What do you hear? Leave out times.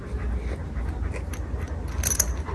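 A young Kangal dog panting softly.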